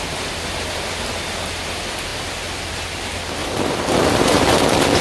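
Steady rain falling on a wooden deck, growing louder about three and a half seconds in.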